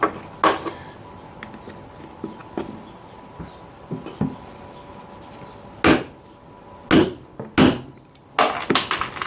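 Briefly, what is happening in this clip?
Hand tools on an ATV's metal and plastic.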